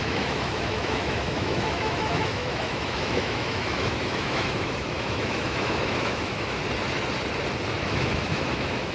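Steady rush of wind and choppy sea heard from a boat on open water, with wind blowing on the microphone.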